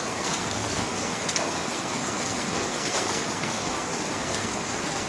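Steady rain falling on a concrete rooftop: a dense even hiss dotted with many small drop ticks.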